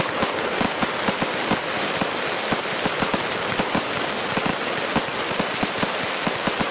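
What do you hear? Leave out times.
Fireworks display: a dense, continuous crackle of many small pops over a steady hiss, with no single big bang standing out.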